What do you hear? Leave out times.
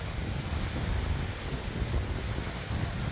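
Wind buffeting the microphone: a loud, steady rushing noise with a heavy low rumble.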